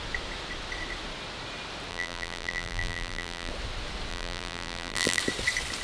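Dry brush and dead leaves rustling and scraping as someone pushes on foot through thick thorny cover. About five seconds in, the rustling gets louder, with a few sharp cracks of twigs.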